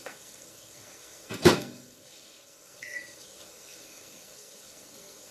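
A microwave oven's touch keypad being pressed to set the cooking time, with one short beep just after two and a half seconds in. A loud thump comes about one and a half seconds in, the loudest sound here, with a few faint clicks around it.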